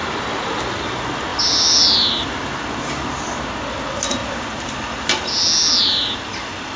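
A bird calling twice, about four seconds apart, each call a short high note that slides slightly down, over steady outdoor background noise. Two sharp knocks come between the calls.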